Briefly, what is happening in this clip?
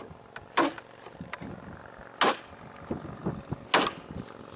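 A Fiskars hatchet chopping into a 2x2 board.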